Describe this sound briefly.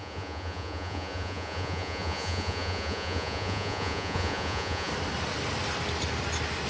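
CSX freight train passing close by: a steady rumble of steel wheels rolling over the rails as the boxcars go past.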